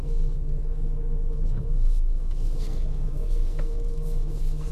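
Chery Elara's engine idling with its power-steering pump running: a steady low drone with a constant hum. The pump is still noisy even with fresh fluid. A single sharp click comes about four seconds in.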